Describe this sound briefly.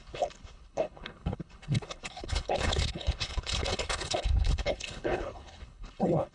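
A brush dabbing and scrubbing resin into glass-fibre cloth, with irregular wet scrubbing, rustles and handling knocks.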